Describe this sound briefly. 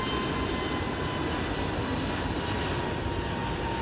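Jet engines of an Airbus A321neo LR airliner rolling along the runway: a steady rushing noise with a faint high whine that sinks slightly in pitch.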